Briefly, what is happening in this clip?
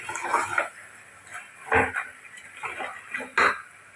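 Wooden spatula knocking and scraping against the sides of a metal pressure cooker while stirring chicken in thick masala: irregular clacks.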